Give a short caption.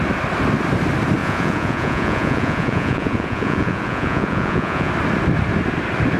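Steady rumble of a taxiing airliner's engines, with wind buffeting the microphone.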